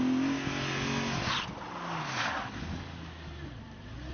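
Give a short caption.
BMW E90 M3's V8 engine held at raised revs as the car drives out of deep snow.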